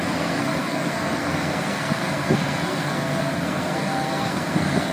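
Car ferry's engines running with a steady low drone, with two brief knocks, about two and a half seconds in and near the end.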